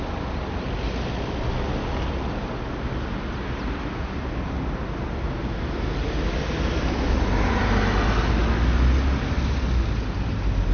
main root between Deutschlandsberg and Graz
Katrin Höllebauer
Lannach, Austria, December 2015